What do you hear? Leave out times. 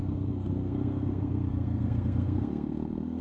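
MRF 140 RC pit bike's 140 cc single-cylinder four-stroke engine heard up close from the rider's helmet, revving up and down with the throttle as it rides over rough ground.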